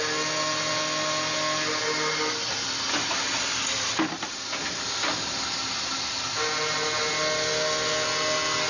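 Automatic carbide cold saw cutting metal bar stock: a steady whine from the blade through each cut, twice, each about three seconds long, with knocks and one sharp clank between the cuts. A steady hiss runs under it all.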